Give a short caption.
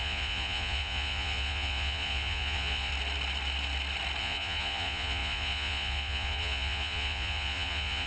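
Loud, steady wind noise on the microphone of a camera mounted outside a high-wing light airplane in cruise flight, with the airplane's engine drone blended into it. It holds even, with no changes.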